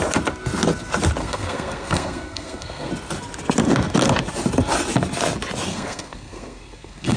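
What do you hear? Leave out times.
Handling noise from fitting a tweeter and its wiring into a car dashboard: wires and hard plastic scraping and rustling.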